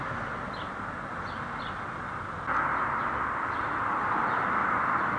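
Steady outdoor background hiss with faint, repeated small-bird chirps; the hiss steps up suddenly a little under three seconds in.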